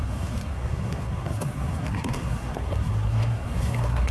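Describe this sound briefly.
A husky gnawing a large femur bone, its teeth scraping and cracking on the bone in scattered sharp clicks.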